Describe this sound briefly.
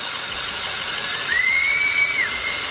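Turbocharged pickup truck engine running.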